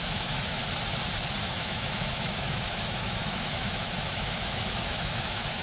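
Steady rush of white water pouring down a small rocky waterfall, an even, unbroken noise.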